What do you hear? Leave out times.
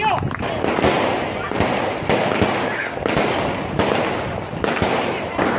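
Firecrackers going off in a rapid, irregular string of sharp cracks for most of the time.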